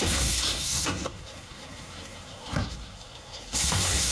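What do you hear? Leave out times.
Five-lane powder stick-pack fill-and-seal machine running through its cycle.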